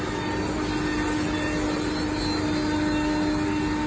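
Selexx Pal CNC router running, a steady machine drone with a strong constant hum.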